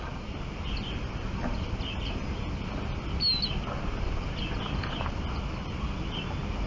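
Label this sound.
songbird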